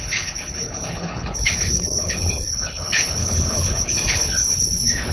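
Autorack freight cars rolling slowly past on steel wheels, with a steady high-pitched wheel squeal held throughout and a fainter, higher tone above it. Under it runs the low rumble of the cars, with short scattered squeaks. The train is slowing, as if to stop.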